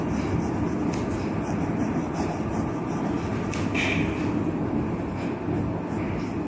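Soft 6B graphite pencil shading on drawing paper: faint, steady scratching of the lead against the paper.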